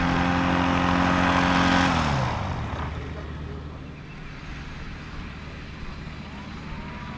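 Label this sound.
aircraft engine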